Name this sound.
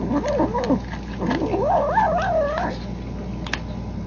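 kitten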